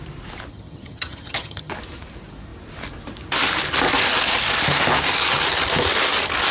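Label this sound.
paper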